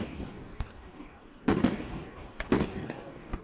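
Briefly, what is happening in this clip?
Fireworks display.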